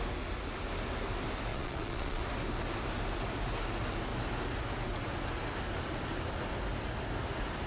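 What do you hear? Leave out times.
Ferry PHIVOS passing at close range: a steady rush of water from its bow wave and wake, over a deep, even rumble.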